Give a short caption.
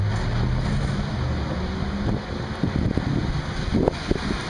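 Wind buffeting the camera microphone, a loud, uneven rumble over street noise.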